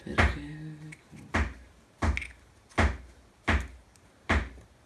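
Six sharp knocks, most under a second apart. A man's short hummed voice sound comes about a second in.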